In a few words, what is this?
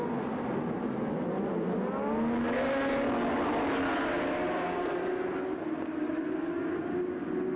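motorcycle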